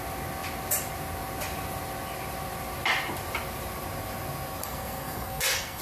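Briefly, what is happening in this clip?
Restaurant kitchen clatter: plates and utensils clinking and knocking in short, irregular clicks over a steady hum of kitchen equipment.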